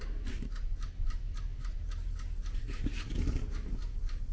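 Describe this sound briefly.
Green chili skins faintly crackling and ticking as they blister under a toaster oven's glowing heating element: a quick, irregular string of small clicks.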